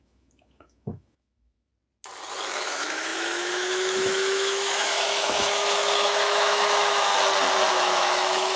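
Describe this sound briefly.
A couple of faint clicks of small metal parts being handled.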